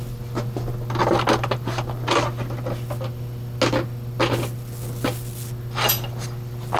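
Welding gear being handled on a steel bench: the welding helmet lifted away and leather welding gloves pulled on, giving a string of short rustles and knocks, the sharpest one near the end. A steady low hum runs underneath.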